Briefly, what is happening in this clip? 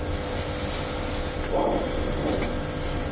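Steady electrical hum and faint hiss of a telephone line.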